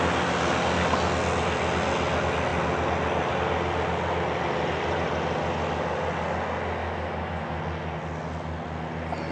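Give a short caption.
Light single-engine propeller plane climbing away after takeoff, its steady engine sound slowly fading.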